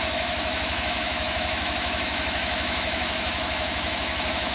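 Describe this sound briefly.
Sawmill band saw running steadily while mahogany planks are fed through the blade, a constant machine drone with a steady whine.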